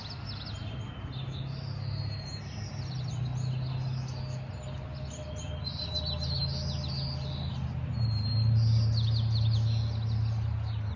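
Small birds chirping and twittering repeatedly over a steady low rumble, which swells louder for a couple of seconds near the end.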